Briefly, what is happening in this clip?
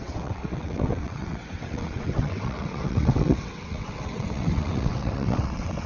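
Wind buffeting the microphone in irregular gusts over a steady low rumble.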